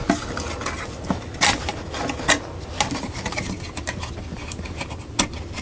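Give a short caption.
Steel pig-faced bascinet being handled on the wearer's head: faint scrapes and a few sharp metal clicks.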